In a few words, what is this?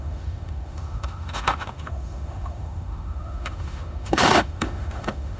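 toy car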